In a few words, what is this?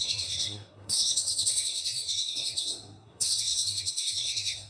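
songbird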